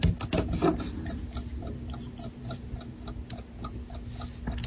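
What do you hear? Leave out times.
Westclox Big Ben Style 7 alarm clock movement ticking faintly and steadily.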